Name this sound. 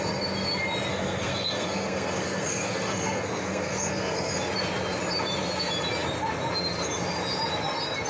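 wildfire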